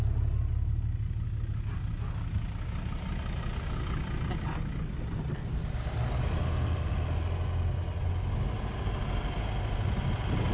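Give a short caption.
Toyota LandCruiser 200 Series V8 driving along a bumpy bush track.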